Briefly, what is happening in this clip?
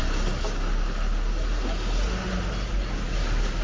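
A KSRTC bus's engine running and pulling away, heard from inside the passenger cabin with road noise. The engine note steps up and down several times as it goes through the gears.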